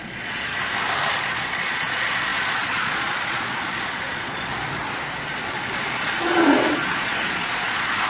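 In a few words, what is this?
model train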